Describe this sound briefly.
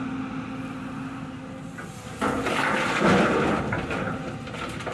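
JCB tracked excavator's diesel engine and hydraulics running steadily under digging load.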